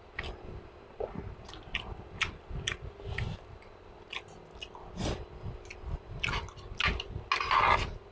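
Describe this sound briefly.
A person chewing and eating close to a clip-on microphone, with many sharp wet mouth clicks and smacks.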